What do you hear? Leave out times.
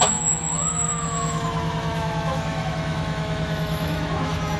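Fire trucks passing with their heavy engines running and a siren slowly winding down in pitch.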